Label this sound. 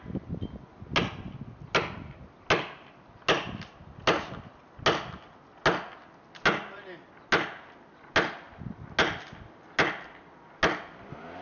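tool strikes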